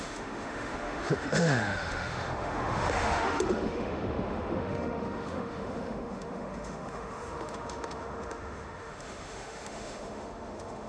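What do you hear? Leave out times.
Outdoor background of wind buffeting the microphone and road traffic.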